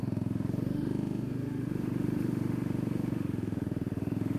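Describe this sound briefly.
Motorcycle engine running under way, its note steady for long stretches.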